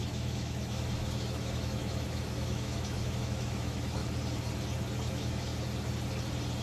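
Steady low hum of a running reef aquarium system's pumps, over an even hiss.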